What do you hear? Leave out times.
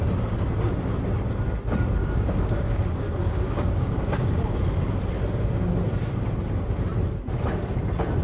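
Freight train of container flatcars rolling past close by: the wheels clatter on the rails, with many sharp irregular clicks over a steady low rumble.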